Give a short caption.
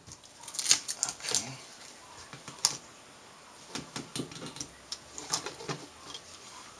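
Irregular light clicks and knocks of plastic and metal LCD panel parts being handled and set against each other during reassembly.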